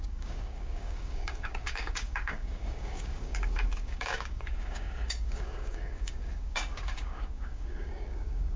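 Small metal bolts clicking and clinking, a few sharp ticks at a time with short gaps between, as 10 mm bolts are handled and set into a transfer case tail housing by hand. A steady low hum runs underneath.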